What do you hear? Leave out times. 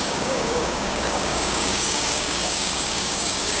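Raw pork belly and marinated pork sizzling steadily on a hot griddle.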